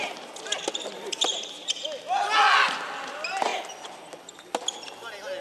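Soft tennis rally in an indoor hall: several sharp pocks of the rubber ball off rackets and the court. Loud shouting breaks out about two seconds in.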